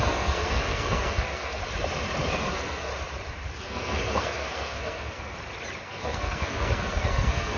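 Wind rumbling on the microphone over small waves lapping at the shoreline, with an even hiss. The wind eases for a while about five and a half seconds in and then picks up again.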